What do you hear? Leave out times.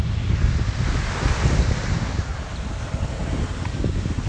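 Small surf breaking and washing up a sandy beach, swelling louder now and then, with wind buffeting the microphone.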